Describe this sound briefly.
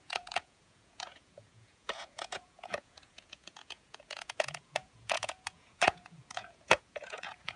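A plastic shark toy's teeth being pushed and worked into a bitten apple: irregular sharp clicks mixed with brief crunching, scraping sounds of the apple flesh.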